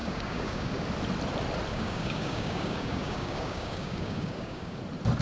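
Steady wash of small waves lapping on a lake shore. A single thump near the end.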